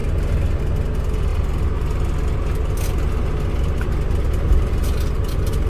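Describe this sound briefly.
Suzuki Alto's 1000 cc petrol engine idling steadily with the air conditioning switched on, heard from inside the cabin together with the AC blower fan. A few light clicks come from the AC control knobs being turned.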